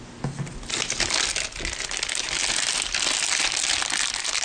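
Crinkling and rustling of plastic as a Play-Doh tub is opened by hand, growing denser from about a second in.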